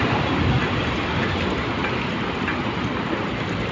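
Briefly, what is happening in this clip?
Steady rushing noise of a ride along a city street: wind on the microphone and wheels rolling over pavement, with traffic in the background.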